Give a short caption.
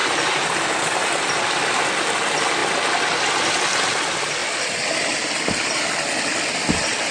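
A stream flowing, a steady rushing of water, with a few faint knocks.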